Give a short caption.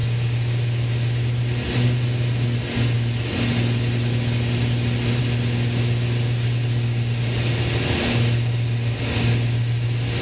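Twin piston engines and propellers of a Beechcraft Baron B55 droning steadily in the cockpit on final approach.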